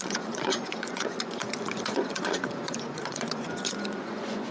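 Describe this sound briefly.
Plastic fork whisking raw eggs in a plastic container: quick, irregular clicking and tapping of the fork against the container's sides.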